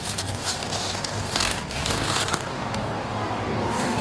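Aluminium foil and paper taco wrapping crinkling in several short bursts as it is handled, over a steady low hum of road traffic.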